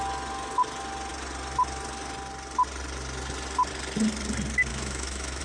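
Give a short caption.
Film-leader countdown effect.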